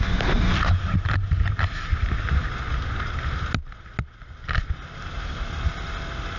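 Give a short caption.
Polaris RZR side-by-side driving fast over a dirt track, its engine running under a heavy, uneven rumble of wind buffeting and jolting on a cab-mounted microphone.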